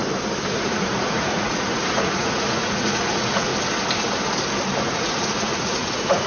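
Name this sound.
frying onions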